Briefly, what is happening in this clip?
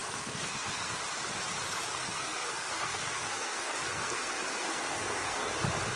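Steady rush of flowing water, like a stream running.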